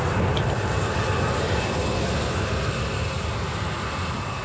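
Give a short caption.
Steady outdoor rushing noise, heaviest in the low end, that slowly fades out.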